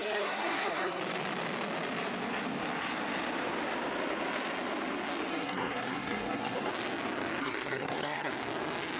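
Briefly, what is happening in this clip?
Lockheed Martin F-22 Raptor's twin Pratt & Whitney F119 afterburning turbofan engines, a loud, steady jet noise as the fighter flies past and manoeuvres.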